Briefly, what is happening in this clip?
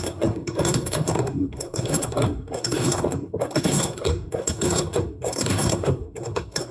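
Adjustable wrenches clicking and scraping on a brass faucet cartridge and its nut as the cartridge is threaded back into the handle valve and tightened. The metallic clicks come quickly and irregularly, with a short pause early on.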